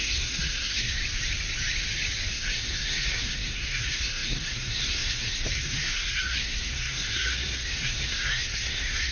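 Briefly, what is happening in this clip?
Steady outdoor insect chorus: a high hiss full of quick repeating chirps that holds unchanged throughout.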